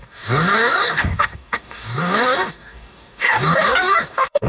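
A sleeping cat snoring: three long snores about a second and a half apart, each rising in pitch through the breath.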